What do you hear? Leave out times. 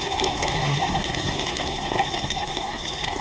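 Underwater bubbling and gurgling from a scuba diver's regulator exhaust, recorded through the camera housing.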